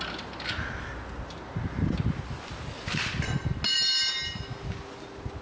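Hand work on steel suspension parts as a greased bolt is fitted at the front sway bar mount: irregular knocks and rubbing, then one sharp metallic clink about four seconds in that rings briefly.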